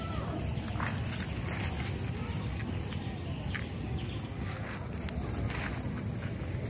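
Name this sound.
insect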